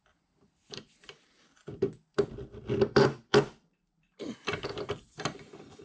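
Hand arbor press forcing a bearing and housing onto a Bridgeport variable-speed disc pulley through a wooden block: a few sharp knocks, then two runs of dense knocking and clunking, the first about two seconds in, the second about four and a half seconds in.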